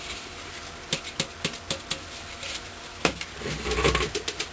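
Powdered firework composition poured into a 20-mesh kitchen colander and sifted by tapping the colander by hand. A soft hiss of pouring powder comes first, then a few separate knocks and a sharper knock a little after three seconds, then quick, even tapping at about six taps a second near the end.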